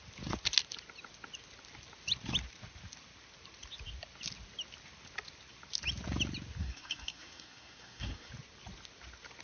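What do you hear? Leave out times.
Small birds feeding on scattered seed: scattered light clicks and rustles of pecking, and several brief wing flutters as birds land and take off, with a few faint short high chirps.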